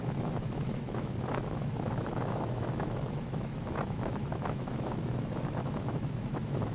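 Wind rushing over the microphone of a bicycle-mounted camera while riding, with a steady rumble and irregular small knocks and rattles as it rolls over the road surface.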